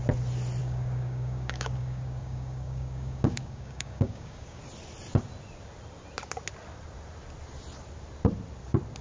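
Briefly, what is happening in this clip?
Small firecrackers thrown one after another into bog water and bursting: about a dozen sharp bangs, several in quick pairs.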